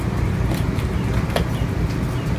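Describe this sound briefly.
Kittens scampering and pouncing on foam floor mats: scattered light taps and thumps of small paws.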